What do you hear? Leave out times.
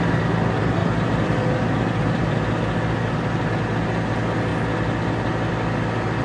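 Excavator diesel engine running, its pitch stepping up and down as the engine speed changes under hydraulic load.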